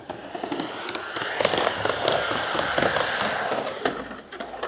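Skateboard wheels rolling on a wooden mega ramp: a steady gritty rumble with crackling ticks that builds over the first second or so. It dips briefly near the end, followed by a sharp knock.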